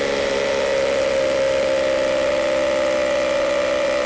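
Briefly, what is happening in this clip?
Cordless brushless rotary hammer drilling into a concrete block with a 10 mm bit, its motor and hammer action running loud and steady at full speed.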